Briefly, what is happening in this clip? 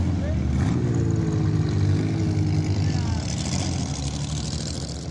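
Rally car engines running and revving as the cars drive past, with pitch rising and falling, mixed with the voices of onlookers.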